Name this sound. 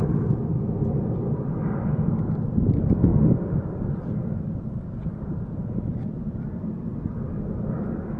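engine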